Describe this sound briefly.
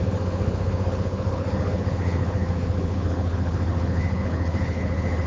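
Light aircraft's piston engine and propeller droning steadily inside the cabin on final approach.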